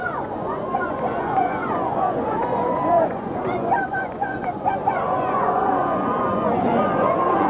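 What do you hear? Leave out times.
Football game crowd: many voices shouting and calling out at once, with no single voice clear.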